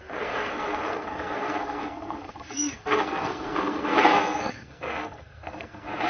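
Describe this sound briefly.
Electric motor and gear drivetrain of an RC rock crawler whining in short stop-start bursts as it is throttled up a steep rock face, with pauses between them.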